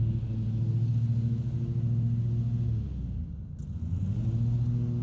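Husqvarna YTH24V54 riding lawn mower's 24-HP V-twin engine running steadily at mowing speed; about two-thirds of the way through, its pitch sags and then climbs back up.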